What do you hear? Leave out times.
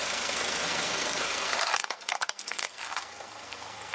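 A car engine idles steadily while a car tyre rolls onto a plastic toy police car on gravel.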